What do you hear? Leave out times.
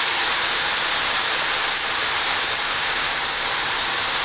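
Stir-fried instant noodles with egg and chicken sizzling steadily in a hot frying pan, with a couple of faint knocks.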